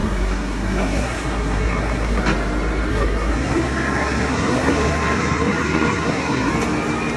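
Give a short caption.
Diesel wheel loader working: its engine runs under load, with a high hydraulic whine that rises and falls as the bucket works. A few sharp clanks.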